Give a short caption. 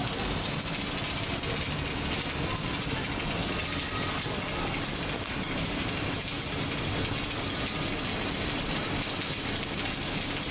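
Gas-shielded MIG welding arc, shielded with carbon dioxide, running continuously with a steady hiss as the welder lays a bead.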